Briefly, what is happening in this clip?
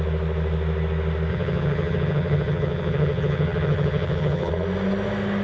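John Deere 8530 tractor's six-cylinder diesel engine running steadily under load while pulling a seven-furrow plough.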